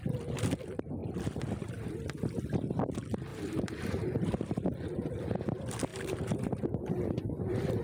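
Wind buffeting the microphone over a steady engine hum aboard a wooden outrigger fishing boat, with scattered knocks and rustles as a gill net is hauled in by hand over the gunwale.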